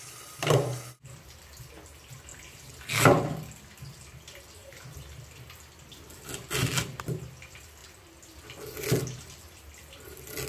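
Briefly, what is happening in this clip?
A cleaver chopping a peeled taro corm into chunks on a thick round wooden chopping board.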